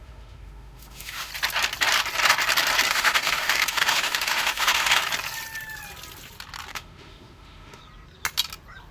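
Tap water pouring and splashing into a metal pot as a hand rinses leaf-wrapped packets, a rushing splash lasting several seconds. Near the end, a few sharp knocks of a knife blade striking horn snail shells on a wooden board.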